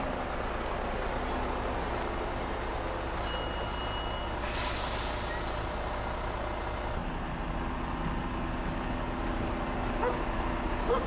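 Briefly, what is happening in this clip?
Liebherr mobile crane's diesel engine running steadily.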